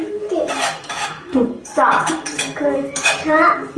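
Stainless steel pot and utensils clinking and scraping as they are handled, with a few sharp metal clinks. A short voice is heard about halfway through.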